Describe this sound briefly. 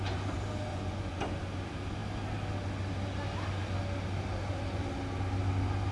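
Komatsu PC200 hydraulic excavator's diesel engine running with a steady low drone while it works, with a few sharp clanks over it, about five in half a minute.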